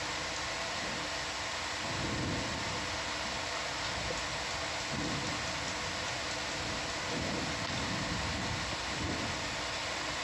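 Steady low hiss and hum of room tone, with a few faint soft swells and a light click about two-thirds of the way through.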